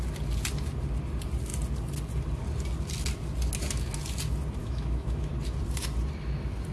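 Fresh spinach leaves being torn apart by hand and dropped onto the pizza: scattered small, crisp snapping and rustling sounds over a steady low hum.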